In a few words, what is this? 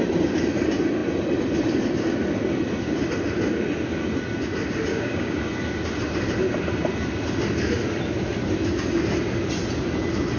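freight train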